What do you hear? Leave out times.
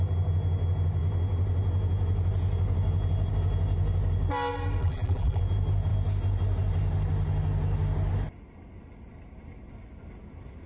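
Indian Railways locomotives passing.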